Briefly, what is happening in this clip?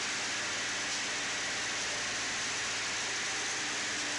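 Ford 7740 diesel tractor engine running steadily together with a front-loader-mounted Elho Rotor Cutter 1500 bale shredder, its rotor spinning for shredding silage bales. A loud, unbroken mechanical din with an engine hum underneath.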